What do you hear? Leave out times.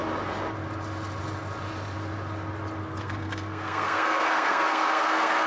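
Steady machinery drone of a car ferry, heard on the vehicle deck.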